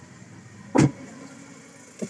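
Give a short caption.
Three knocks from plastic interior trim being handled in a car's cabin.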